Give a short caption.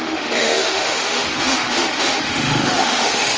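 Small car and motorcycle engines running hard as they circle the wooden wall of a Well of Death drum, their pitch rising and falling over and over, with frequent sharp clicks.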